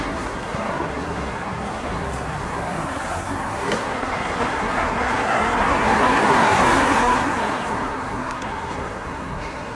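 Street traffic: a car drives past close by, its tyre and engine noise swelling to a peak about five and a half to six and a half seconds in and then fading, over a steady hum of more distant traffic.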